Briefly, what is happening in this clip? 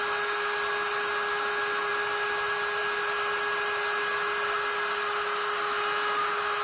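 CNC router spindle milling 1.5 mm brass sheet with a small end mill, running as a steady whine over a hiss.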